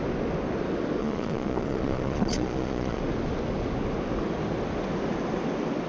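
Steady rushing of a shallow, fast river running over riffles. A brief high chirp sounds about two seconds in.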